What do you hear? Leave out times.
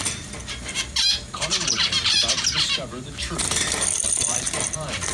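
A young pet bird chirping in several short bursts.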